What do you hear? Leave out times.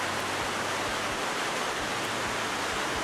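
Loud, steady rushing of sea water churned up by the six-metre propeller of a container ship in its wake at the stern.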